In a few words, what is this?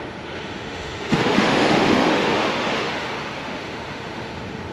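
ocean waves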